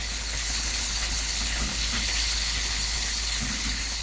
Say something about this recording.
Sound effects > Objects / House appliances
FOODCook-Samsung Galaxy Smartphone Meat, Dousing with Sizzles Nicholas Judy TDC
Dousing meat with sizzles.
douse, meat, sizzle